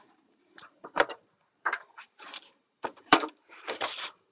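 Wooden beehive parts being handled: a run of scrapes and knocks as the hive's cover and wooden inner cover are lifted off and set down, with two sharp knocks, about a second in and again about three seconds in.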